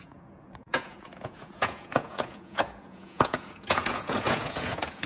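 Sharp clicks and taps of a kitchen knife working into the plastic film over a tray of raw chicken wings, then the plastic crinkling as it is torn and pulled open near the end.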